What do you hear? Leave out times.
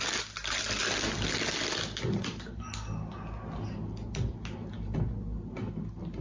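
Crinkly plastic bag of dried bread rusks being handled, crackling in two long stretches.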